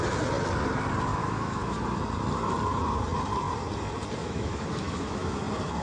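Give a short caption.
Street traffic: engines of passing cars and auto-rickshaws running steadily.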